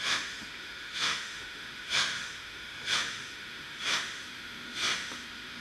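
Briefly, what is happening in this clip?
Sound decoder of a Märklin/Trix BR 96 Mallet model steam locomotive playing steam exhaust chuffs through its small speaker.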